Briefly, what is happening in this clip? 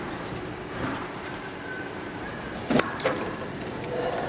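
Plastic delivery flap of a snack vending machine being pushed open and a potato-chip can knocking against it as it is taken out of the tray: a few sharp clacks.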